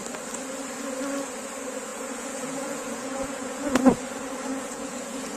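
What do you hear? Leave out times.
Honey bee swarm buzzing, a dense steady hum of many bees in flight whose pitch wavers.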